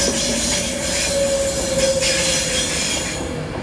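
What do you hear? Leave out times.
Virgin Class 390 Pendolino electric train pulling in and braking.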